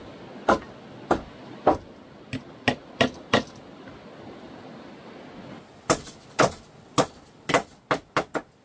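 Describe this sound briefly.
Repeated sharp blows of a hand tool striking wood, in irregular runs of several strikes with pauses between, over a steady background hiss.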